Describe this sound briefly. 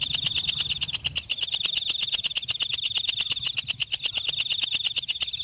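Walang kecek, a green leaf-like katydid, calling.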